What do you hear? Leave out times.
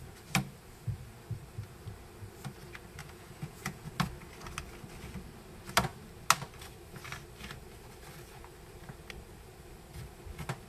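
Thin plastic prying tool worked around the edge of a laptop's plastic bottom panel: scattered, irregular sharp clicks and soft knocks as the panel is levered away from the chassis.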